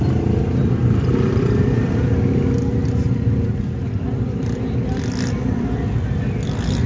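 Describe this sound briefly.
Steady low rumble of motorcycles and road traffic with voices mixed in, the ambience of a roadside street market.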